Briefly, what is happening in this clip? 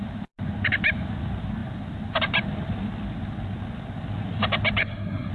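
Blue tit nestlings begging, short faint cheeps in small clusters of one to four as the parent feeds them, over a low steady hum.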